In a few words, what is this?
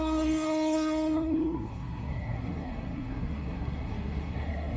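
electric train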